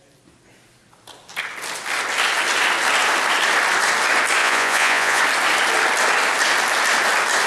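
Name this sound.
applause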